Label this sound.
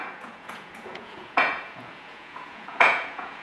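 dishes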